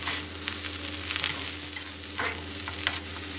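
Soy sauce fried rice with vegetables sizzling in a metal wok as a metal spatula stir-fries it, scraping and tossing against the pan several times. This is the last stage of the dish, the vegetables being stir-fried through the rice until cooked.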